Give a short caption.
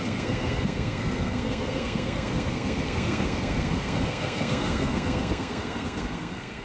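KRL Commuter Line electric train running past close by and pulling away, wheels clattering over the rail joints.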